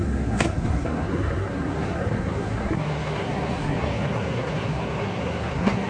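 Steady background hum of a commercial kitchen, with a few short clicks, one about half a second in and one near the end.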